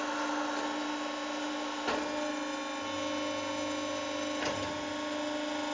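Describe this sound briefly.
Davi MCA CNC plate bending roll running with a steady machine hum.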